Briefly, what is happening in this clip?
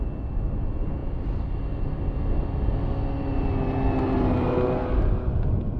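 Snowmobile engines passing by.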